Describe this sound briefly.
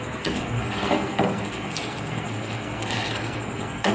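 Perforated metal skimmer spoon clinking and scraping against a metal cooking pot while stirring rice: scattered sharp knocks.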